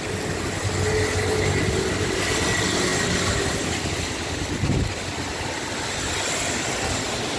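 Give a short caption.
Heavy rain falling steadily, with vehicles passing on the flooded road, their tyres swishing through water.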